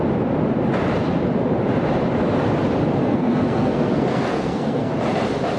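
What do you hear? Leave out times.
Korail electric commuter train running through a station at speed: steady rumble and rush of the passing cars, with wheels clacking over the rail joints again and again.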